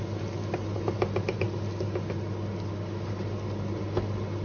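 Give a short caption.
Chopped onion sautéing in oil in a stainless steel pot, crackling lightly, while a wooden spatula stirs and taps against the pot.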